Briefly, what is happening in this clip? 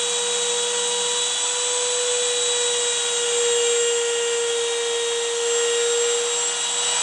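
Router spindle on a homemade wooden CNC machine running at speed while its bit cuts a groove into a laminated drawer panel: a steady high whine over cutting noise.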